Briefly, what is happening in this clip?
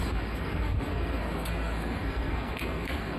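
Fingers picking through a wet, saucy bamboo-shoot dish, giving faint sticky clicks and rustles.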